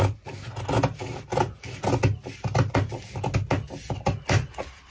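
Fabric scissors snipping through printed ankara cotton, a run of quick cuts about three a second, with one sharper snip near the end before the cutting stops.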